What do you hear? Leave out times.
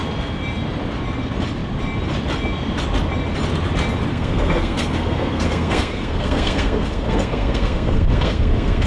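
Passenger train passing close by.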